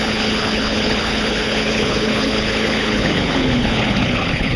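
Single-cylinder Briggs & Stratton overhead-valve lawn mower engine running steadily at throttle on its new ignition coil; about three seconds in its steady note breaks off and a falling tone follows as it slows down.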